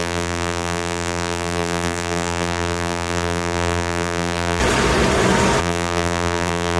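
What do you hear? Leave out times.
Bean sprouts and vegetables sizzling steadily in a hot stainless steel pan, with a faint steady hum underneath.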